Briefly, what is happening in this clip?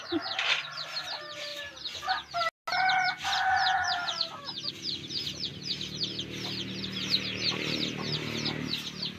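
Chickens clucking.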